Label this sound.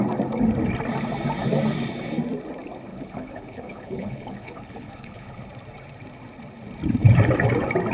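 water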